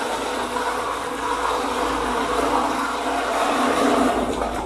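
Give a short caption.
About 15 litres of water poured from a bucket into a ceramic one-piece toilet bowl.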